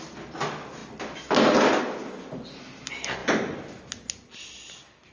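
A series of knocks and scrapes, the loudest a harsh scraping burst about one and a half seconds in, with sharp clicks near the end.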